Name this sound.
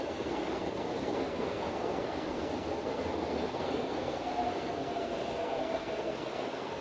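metro train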